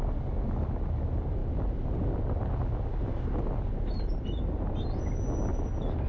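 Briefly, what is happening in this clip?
Bus driving along the road: a steady, loud rumble of engine and road noise, with wind buffeting the microphone.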